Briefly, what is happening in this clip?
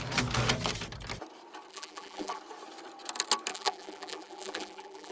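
Double-sided rug tape being unrolled and pressed by hand onto reflective bubble-foil insulation: faint, irregular crackling and rustling with small clicks.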